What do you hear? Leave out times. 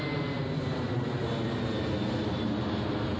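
Boeing 737 jet airliner's twin turbofan engines at climb thrust just after takeoff, passing overhead: a loud, steady jet roar with a thin high whine over it and a slow sweeping, phasing sound as the plane goes over.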